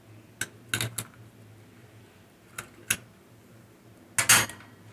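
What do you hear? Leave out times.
A rosy-faced lovebird cracking seeds in its beak at a plastic seed cup.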